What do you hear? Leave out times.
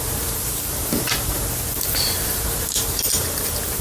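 Small irregular metallic clicks and ticks as nuts are threaded by hand onto the mounting studs of an air conditioning compressor, with light handling of the metal parts.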